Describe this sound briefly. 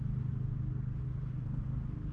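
A coin scraping the latex off a scratch-off lottery ticket, over a steady low motor-like hum.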